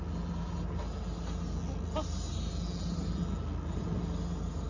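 An engine running steadily, a low even drone with no change in speed.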